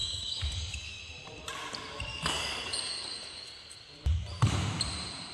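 Badminton doubles play: sharp racket strikes on the shuttlecock and short high squeaks of court shoes, with two loud knocks close together about four and a half seconds in.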